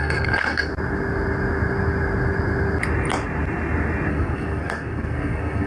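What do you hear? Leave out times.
Hands handling a makeup palette and a storage box with drawers and a clear plastic tray: scattered clicks and taps and a few short scrapes of plastic and metal, over a steady faint hum.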